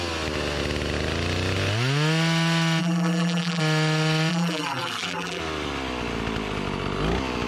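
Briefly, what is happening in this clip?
Old Stihl 041 AV Super two-stroke chainsaw.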